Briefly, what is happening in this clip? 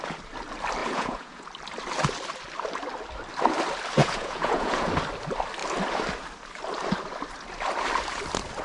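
Irregular splashing and sloshing of shallow river water as a hooked king salmon is played in close to a landing net.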